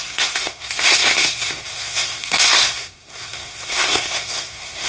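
Plastic bubble wrap being crinkled and pulled apart in the hands, with two sharp snaps, one just after the start and one about two and a half seconds in.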